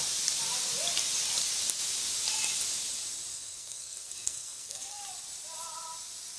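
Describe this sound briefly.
Chopped onions sizzling and crackling in hot oil in a frying pan, being fried down.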